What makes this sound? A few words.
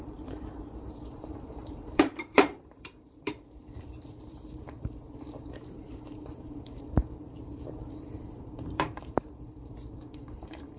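spoon and pot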